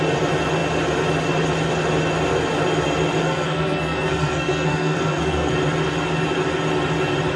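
Metal lathe running under power while the tool takes a cut along a steel shaft: a steady mechanical drone of motor and gearing with a constant low hum.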